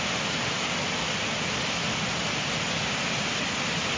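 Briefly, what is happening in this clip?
Paulina Falls, a double waterfall, pouring over a rock ledge: a steady, even rush of falling water.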